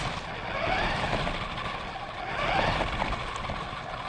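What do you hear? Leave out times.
RC car heard from a camera mounted on it while driving: its motor whine rises and falls in pitch with the throttle, over a steady rumble and scattered knocks of the chassis bouncing across rough ground.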